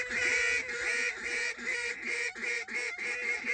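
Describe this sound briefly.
A large flock of geese calling, many birds at once in dense, continuous overlapping honking.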